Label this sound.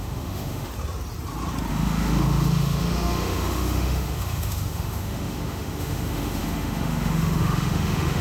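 traffic, chopping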